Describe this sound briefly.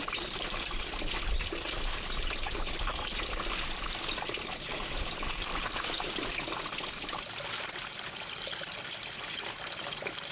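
Water pouring and trickling steadily.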